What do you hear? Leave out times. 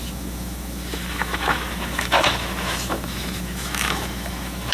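Paper pages of a spiral-bound planner being turned by hand, each turn a brief rustle.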